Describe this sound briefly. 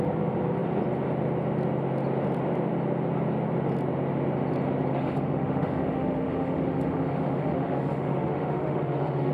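Inside a KiHa 75 diesel railcar running at speed: a steady engine drone over the rumble of wheels on rail.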